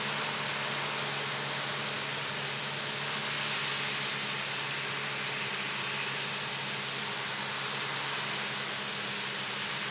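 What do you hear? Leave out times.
New Holland FR9060 self-propelled forage harvester chopping maize: a steady drone of engine and cutterhead under a loud rushing hiss of crop being blown out of the spout.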